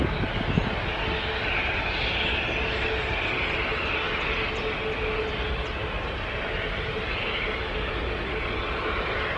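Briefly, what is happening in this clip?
Airbus A380 jet engines running at low power as the airliner taxis slowly: a steady jet whine over a broad rush.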